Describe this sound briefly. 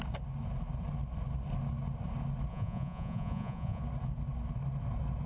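Steady rush of wind and tyre noise from a racing bicycle moving fast on wet road, deep and heavy in the low end. A few sharp clicks break in now and then.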